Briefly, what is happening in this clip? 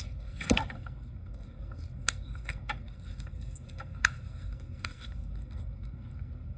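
Fingers poking and working glossy, Jell-O-like slime in a clear plastic cup: scattered sharp sticky clicks and pops.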